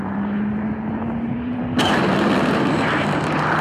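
Film sound of a hypersonic jet in flight under strain: a dense, loud rumble with a steady tone creeping slowly upward. About two seconds in, a sudden sharp bang sets off a louder, harsher rush that stays up.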